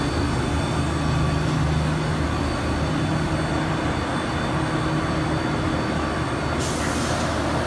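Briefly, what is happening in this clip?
Steady hum and drone of an HDPE/LDPE blown-film extrusion line running, with motors and winder turning and a few faint high whines on top. Several short hisses break in.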